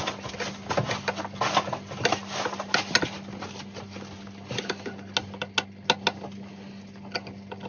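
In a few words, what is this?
dog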